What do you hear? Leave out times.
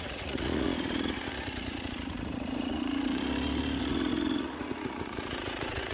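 KTM enduro motorcycle engine revving in uneven bursts, the throttle opening and closing.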